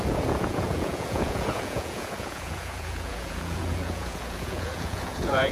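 Wind buffeting the microphone, a steady low rumble, with faint voices in the background; a voice comes in close near the end.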